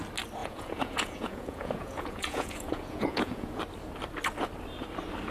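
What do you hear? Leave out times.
Close-miked eating: a man chewing mouthfuls of curry and rice eaten by hand, with irregular sharp mouth clicks and smacks all through.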